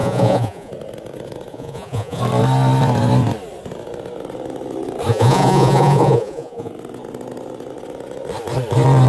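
Chainsaw engine running in repeated surges, about every three seconds: the throttle is opened to high revs, then released, and the engine winds down toward idle between bursts.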